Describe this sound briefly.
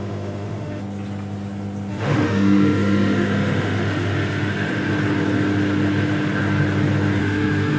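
Samsung Ecobubble front-load washing machine on a quick wash cycle: the drum motor hums as it tumbles the wet laundry, with a light clatter.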